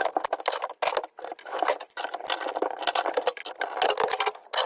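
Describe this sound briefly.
Clattering, clicking and scraping of tools and plastic drain fittings being handled while a garbage disposal and P-trap are installed, in short bursts with pauses.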